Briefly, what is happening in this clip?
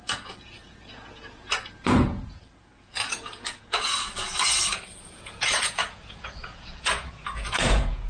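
Metal curtain rod and its brackets being unscrewed and taken down with a hand screwdriver: an irregular series of sharp clicks, clanks and knocks.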